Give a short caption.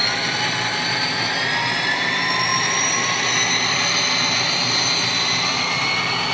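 HO scale model train, an NJ Transit ALP-45DP locomotive with multi-level cars, running along the track.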